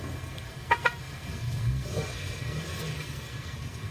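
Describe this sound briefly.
Deep exhaust rumble from old Toyota sedans with loud aftermarket mufflers, a widened GX71 Cresta among them, driving off at low speed.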